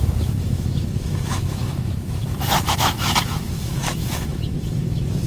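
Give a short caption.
Dry straw rustling and crunching as it is pushed by hand into woven sacks.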